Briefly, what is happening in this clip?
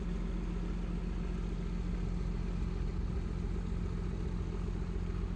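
Boat engine running steadily at an even pitch.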